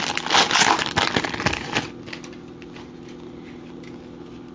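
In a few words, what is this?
foil wrapper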